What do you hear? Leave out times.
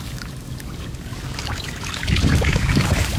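Rubber boots wading and splashing through shallow floodwater, with water trickling.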